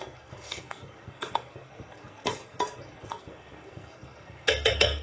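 Steel spoon scraping and clinking against a steel plate and the rim of a metal cooking pot, knocking mashed boiled potato off, with a quick run of louder taps near the end.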